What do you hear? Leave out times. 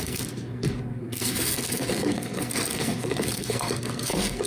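Crinkling and rustling of something being handled, with scattered light clicks and knocks.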